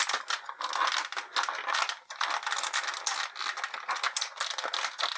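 Thin clear plastic blister tray crackling and crinkling as an action figure is pulled and worked free of it: a dense, continuous run of small sharp clicks and crackles.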